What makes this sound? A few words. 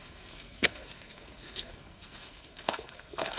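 water splash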